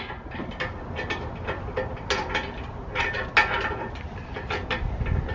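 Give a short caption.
Irregular metallic clinks and knocks of metal tire-carrier parts and bolts being handled and repositioned, several with a brief ring.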